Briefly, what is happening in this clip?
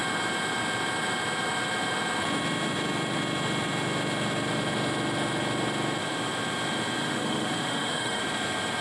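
Helicopter engine and rotor noise, running steadily with a constant high turbine whine. The low rumble grows louder and falls back several times.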